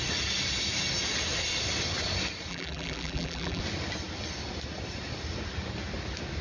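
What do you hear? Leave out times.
BNSF coal train's hopper cars rolling past with a steady rumble of wheels on rail. High-pitched wheel squeals come and go over it.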